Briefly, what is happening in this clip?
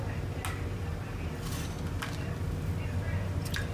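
Quaker parrot bathing in a water bowl: short, faint splashes at irregular intervals.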